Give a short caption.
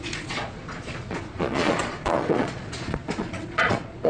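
Scattered knocks and clatter.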